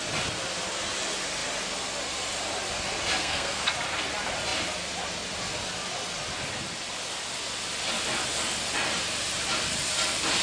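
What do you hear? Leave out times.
Loaded passenger coaches rolling by on rails with scattered wheel clicks.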